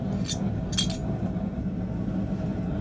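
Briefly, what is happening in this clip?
Hand-hammer blows on steel, heading over a hot 7 mm rivet at the pivot of blacksmith tongs on the anvil without a rivet header.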